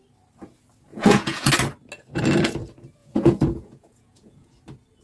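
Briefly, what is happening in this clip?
Irregular clunks and metallic rattles as a new kitchen mixer tap and its flexible hoses are handled and fed through the tap hole of a stainless steel sink.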